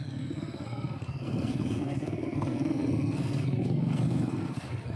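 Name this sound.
motorcycle engine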